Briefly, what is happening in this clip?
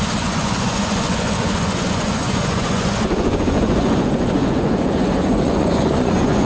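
Helicopter running loudly and steadily, with a thin whine over the rotor and engine noise.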